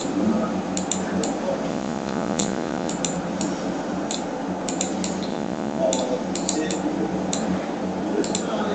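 Computer mouse clicking, about twenty sharp clicks at an irregular pace with some in quick pairs, over a faint steady room hum.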